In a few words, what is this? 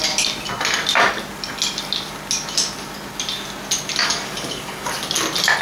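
lace bobbins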